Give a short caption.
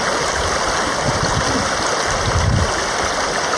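Steady rushing of a river.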